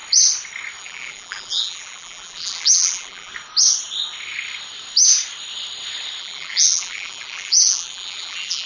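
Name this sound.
bird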